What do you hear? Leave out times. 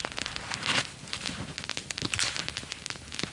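Small campfire of twigs and sticks crackling.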